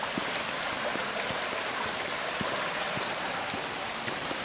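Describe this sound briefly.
A small stream running through a stone culvert beside a lane.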